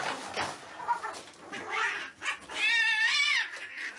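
Cats squabbling, with a long wavering yowl about two and a half seconds in and a second yowl near the end.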